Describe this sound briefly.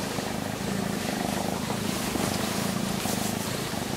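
Calico cat purring faintly and steadily, a low continuous rumble.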